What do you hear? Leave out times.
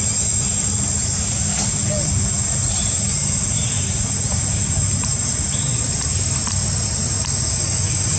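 Insects droning in one steady high tone over a low background hum.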